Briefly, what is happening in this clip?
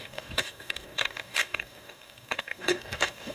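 Rifle and gear handling: a scattered run of sharp clicks, knocks and rattles.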